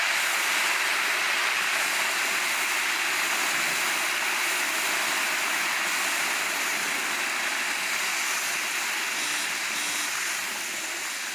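Loud, steady sizzling of hot fat frying in a large iron kadhai, which eases a little near the end.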